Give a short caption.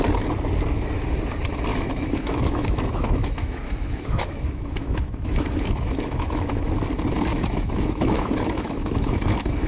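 Mountain bike rolling fast down a rocky dirt trail: tyres on dirt and loose rock under a steady low rumble, with frequent clatter and knocks from the bike over bumps.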